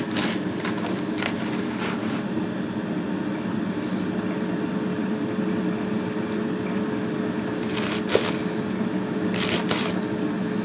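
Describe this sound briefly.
Sharp kitchen knife slicing through rolled collard green leaves.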